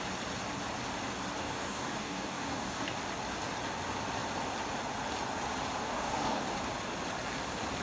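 Steady rumble of road traffic, swelling slightly about five and a half seconds in.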